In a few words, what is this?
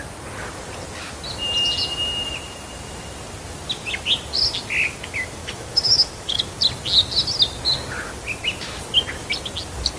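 bird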